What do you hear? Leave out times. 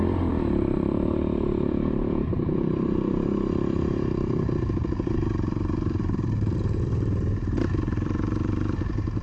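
ATV engine running steadily.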